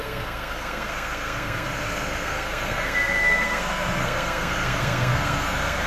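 Volkswagen Caddy van's engine idling: a steady low rumble that slowly grows louder.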